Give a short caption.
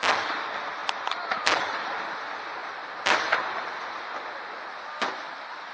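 Aerial fireworks shells bursting in the sky.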